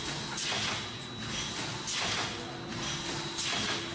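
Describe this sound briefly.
Double-lane horizontal form-fill-seal pouch packing machine running.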